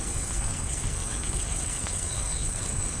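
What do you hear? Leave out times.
Outdoor ambience: a steady high insect drone over a low rumble of wind on the microphone.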